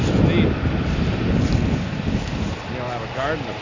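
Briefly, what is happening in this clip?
Large four-wheel-drive tractor's diesel engine running steadily as it pulls a planter bar with tillage units through the field, not lugging.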